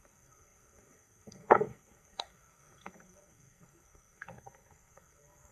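A few knocks and bumps against a canoe, the loudest a sharp thud about one and a half seconds in, followed by a smaller click and a few faint taps.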